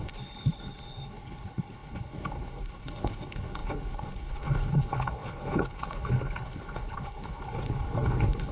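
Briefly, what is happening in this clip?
Underwater ambience heard through an underwater camera: a steady crackle of many faint clicks over a low water rumble.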